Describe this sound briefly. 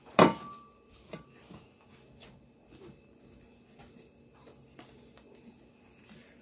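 Seed mix being shaken from a small spice shaker onto a pizza crust on a metal pan: scattered light clicks and taps.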